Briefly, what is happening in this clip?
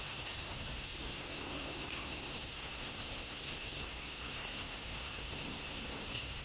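Steady chorus of night insects, several constant high-pitched trills layered together, with a few faint ticks and rustles from movement through the undergrowth.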